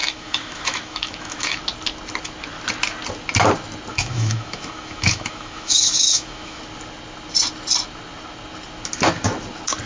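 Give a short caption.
Small hand screwdriver and tiny screws being worked on a small metal robot chassis: scattered light clicks, taps and rattles of parts being handled.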